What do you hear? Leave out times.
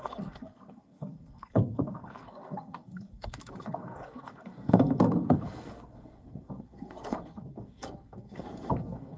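Lake water splashing and slapping against the side of a boat's hull: irregular knocks and splashes.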